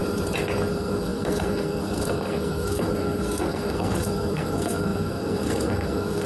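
A knife slicing a yellow summer squash held in the hand, the pieces dropping into a glass pie plate: faint, short clicks about once or twice a second.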